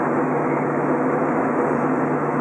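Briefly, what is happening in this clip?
Steady cabin drone of an Airbus A320 in flight, heard from a window seat beside the engine: jet engine and airflow noise with a constant low hum.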